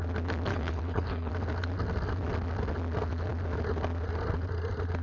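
Mountain bike riding over a dirt and gravel trail, heard from a camera on the bike or rider: a steady low wind rumble on the microphone with tyre noise and many small rattles and clicks as the bike goes over the rough ground.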